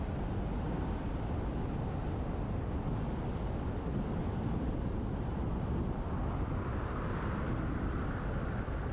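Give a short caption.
Steady rush of a moving car's road and wind noise, heaviest in the low end, with wind buffeting the microphone.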